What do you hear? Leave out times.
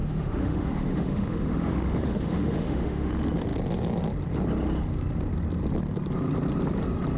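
Single-cylinder motorcycle engine running over a rough dirt trail, its note rising and falling with the throttle, under a steady rush of wind and road noise, heard close from a mount on the bike. A few knocks from the bumpy ground stand out now and then.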